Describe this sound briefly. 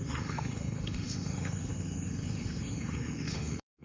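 Outdoor ambience.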